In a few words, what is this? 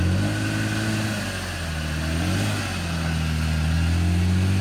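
pickup truck engine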